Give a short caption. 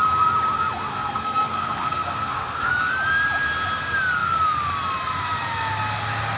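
Emergency vehicle sirens approaching, with at least two sirens overlapping: slow wails that rise, hold and fall, and fast yelping sweeps. They come from vehicles responding to a car fire.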